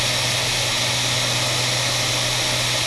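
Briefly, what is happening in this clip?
Light aircraft's engine and propeller droning steadily in cruise, with a constant low hum under a heavy rush of slipstream wind.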